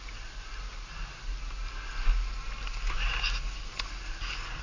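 Snow crunching and riding gear rustling as the stuck bike is gripped and shifted by hand, over a low wind rumble on the microphone, with a louder rustle about two seconds in.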